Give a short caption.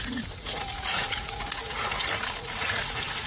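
A steady, high-pitched insect drone runs throughout. Scattered rustles and snaps of stiff pineapple leaves being brushed and handled come over it.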